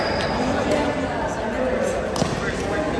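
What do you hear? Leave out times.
Badminton rackets striking a shuttlecock in a rally: several sharp hits in an echoing sports hall.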